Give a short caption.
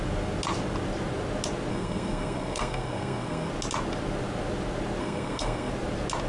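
Computer mouse clicking: about a dozen short, sharp clicks at irregular intervals, over a steady low electrical hum.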